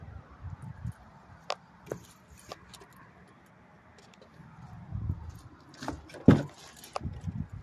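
Scattered light clicks and rustles of handling, with low rumbling thumps, and one sharp click about two-thirds of the way through.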